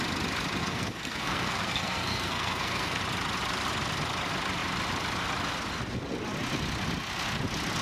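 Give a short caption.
Diesel tractor engines running steadily under load as they pull ploughs through turf.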